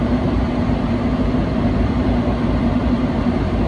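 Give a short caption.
Steady background hum: one constant low tone over an even hiss, unchanging throughout with no distinct knocks or movements.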